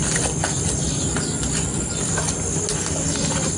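Steady high-pitched chirring of insects, with a few faint clicks and one sharp click about two and a half seconds in.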